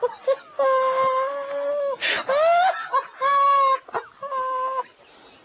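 A person's high-pitched wailing voice: four drawn-out, squealing notes of about a second each, the second one sliding upward in pitch.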